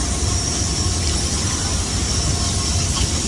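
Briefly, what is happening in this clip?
Jacuzzi jets running: water and air churning and bubbling with a steady low rumble.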